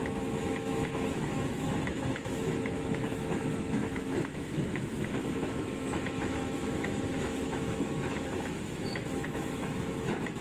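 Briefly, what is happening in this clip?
Freight train hauled by a WDM-3D diesel locomotive passing close by, its flat wagons loaded with concrete sleepers, steel wheels clattering over the rail joints, with a steady hum that fades in and out underneath.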